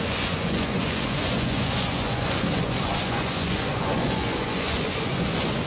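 Cloth wiping a chalkboard in quick back-and-forth strokes: a rhythmic rubbing swish about twice a second.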